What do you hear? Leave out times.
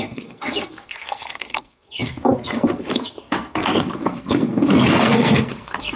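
Water splashing and sloshing as peeled cassava roots are washed by hand in a bucket of water.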